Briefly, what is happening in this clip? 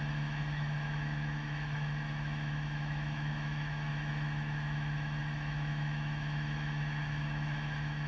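Cessna 172's piston engine and propeller running steadily in flight, heard from inside the cabin: a loud, even low hum that holds one pitch throughout.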